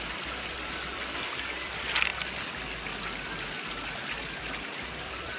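Shallow water trickling and running between river-bed stones and pebbles, fed by water seeping up through the gravel. There is a brief louder sound about two seconds in.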